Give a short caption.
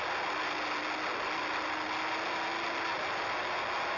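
Kawasaki inline-four sport motorcycle riding at a fairly steady speed, its engine note drifting only slightly up and down under heavy wind rush over the onboard microphone.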